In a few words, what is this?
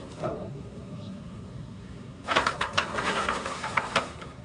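foil tray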